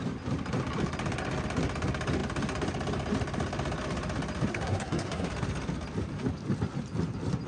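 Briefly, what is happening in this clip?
Stone jaw crusher running with a continuous mechanical din, broken by two spells of rapid knocking and cracking as rock is crushed between its jaws.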